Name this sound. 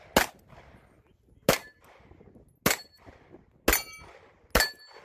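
gunshot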